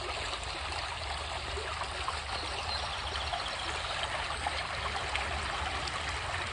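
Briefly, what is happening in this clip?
Shallow creek running steadily over a pebble bed, water rippling and splashing around small rocks.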